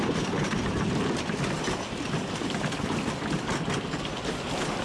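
Cars of the Whip amusement ride running along their track: a steady rumble with frequent clicks and rattles.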